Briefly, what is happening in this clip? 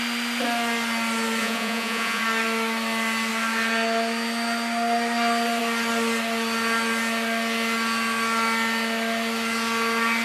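Electric palm sander sanding a wooden 2x4, running at a steady speed: a constant motor whine with the rasp of the sanding pad rubbing on the wood.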